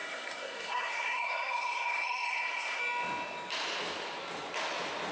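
A steady horn tone, held for about three seconds, with several pitches sounding at once, like a gym game horn or buzzer. It is followed by a wash of crowd noise in the hall.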